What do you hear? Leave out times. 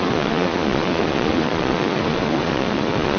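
Steady rush of the Rhine Falls, a large river waterfall, heard close up.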